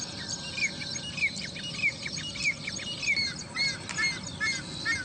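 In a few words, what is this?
lapwing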